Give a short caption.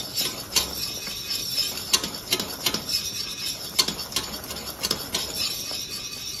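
Caramel boiling quietly in a stainless steel pot.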